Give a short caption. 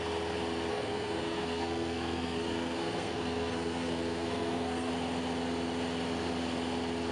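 Cessna 172's four-cylinder Lycoming piston engine and propeller droning steadily in flight, heard from inside the cabin.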